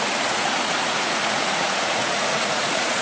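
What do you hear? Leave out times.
Creek water rushing steadily, a continuous even wash of noise.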